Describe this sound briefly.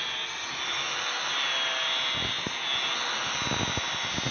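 Angle grinder with an abrasive disc grinding the edge of a granite tile to shape a bevelled stair-nosing edge: a steady motor whine over gritty grinding noise.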